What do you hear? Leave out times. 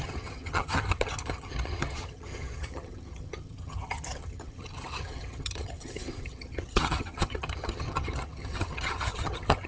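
A person chewing breaded McDonald's Chicken McNuggets close to the microphone, with crunching bites and wet mouth noises throughout.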